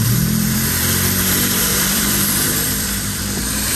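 A running motor humming steadily, its pitch lifting briefly about a quarter second in and then slowly sagging.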